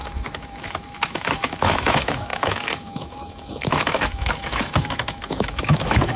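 Dry wood cracking and splintering in an irregular run of snaps, with the loudest snaps about two and four seconds in, as a tree fork is broken apart by hand. Under it runs the metal detector's steady threshold tone.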